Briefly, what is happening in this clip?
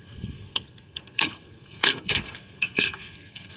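Machete blade chopping into a fresh green bamboo branch on a wooden block.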